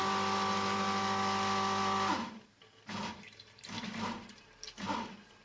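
An espresso machine's pump starts abruptly as the lever is pulled, running with a steady hum over a hiss of water for about two and a half seconds while it builds the 1-bar preinfusion pressure. It sags in pitch as it stops, followed by short quieter pulses about once a second.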